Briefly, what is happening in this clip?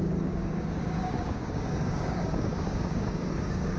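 Go-kart engine running hard on track, its pitch climbing and falling repeatedly as the kart accelerates out of corners and the throttle is lifted into them.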